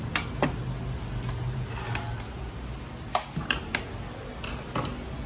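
Handling noise of plastic parts: a few light, irregular clicks and taps as the continuous-ink-system tubing and ink tanks are moved about on the workbench, over a low steady hum.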